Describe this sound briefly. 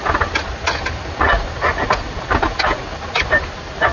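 Chopsticks tapping and scraping against a metal cooking pot while stirring noodles.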